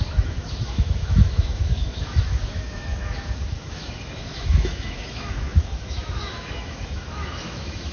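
Outdoor ambience: an uneven low rumble of wind on the microphone, with faint scattered bird chirps and a murmur of distant voices.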